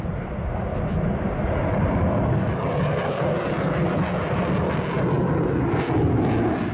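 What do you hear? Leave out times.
Saab JAS 39 Gripen fighter jets flying past, with loud, steady jet-engine noise.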